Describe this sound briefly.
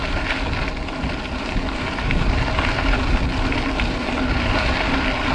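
Mountain-bike riding noise.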